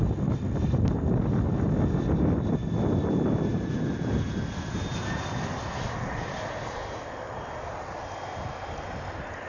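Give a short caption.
Twin electric motors and propellers of a FlightLineRC F7F-3 Tigercat radio-controlled model running at about two-thirds to three-quarters throttle on a straight, level pass.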